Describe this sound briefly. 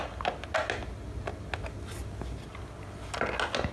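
Clicks and light knocks of a metal tool and hands working on a plastic hoverboard shell while the power button's nut is tightened.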